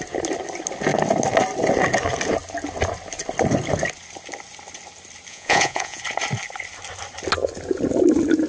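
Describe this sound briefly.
Underwater sound through a diving camera's housing.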